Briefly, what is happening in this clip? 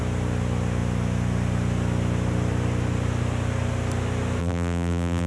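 Steady electrical mains hum, a buzzy stack of low tones, over constant hiss: the recording's own noise with no other sound.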